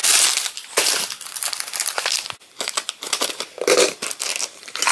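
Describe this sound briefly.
A plastic bag crinkling and rustling as dried banana chips are tipped out of it into a tin, with many small clicks and rattles.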